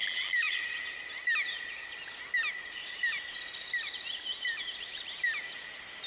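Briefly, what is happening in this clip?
Chorus of wild birds singing.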